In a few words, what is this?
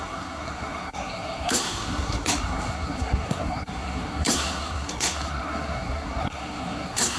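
bowling machine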